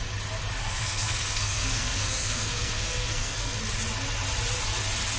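Hot oil sizzling in a frying pan as spoonfuls of pakora batter are dropped in, the hiss growing fuller about half a second in, over a steady low hum.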